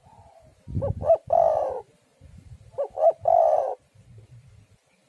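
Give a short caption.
Spotted dove cooing.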